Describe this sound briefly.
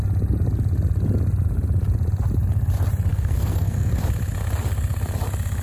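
Cushman Truckster's engine idling steadily in −5 °F cold after its cold start.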